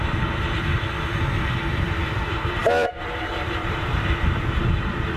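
Narrow-gauge NGG16 Garratt steam locomotive No. 143 moving off slowly with its cylinder drain cocks open: a steady hiss of escaping steam over a low rumble. About halfway through, a short whistle blast sounds and cuts off abruptly.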